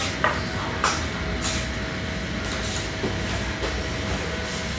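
Steady low background rumble with a faint constant hum, and three soft footsteps on a tiled floor about a second in as someone walks over to sit on a bench.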